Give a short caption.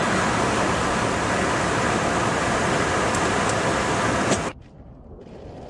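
Steady in-flight roar of airflow and jet engines heard from inside an aerial-refuelling tanker.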